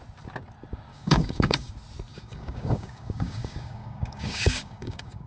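A few scattered light knocks, the loudest pair about a second in, and a brief rustle near the end: handling noise while working under a truck's dashboard.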